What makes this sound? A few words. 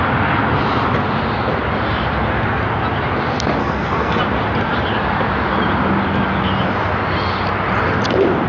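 kick scooter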